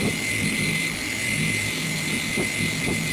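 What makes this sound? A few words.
car polisher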